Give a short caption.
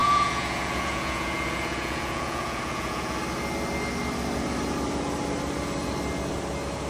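The diesel engine of a tracked horizontal directional drill runs steadily as the machine is driven onto a step-deck trailer.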